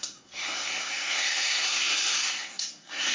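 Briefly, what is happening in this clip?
Traxxas TRX-4 RC crawler's electric motor and geared drivetrain whirring with a steady whine as the wheels spin freely in the air.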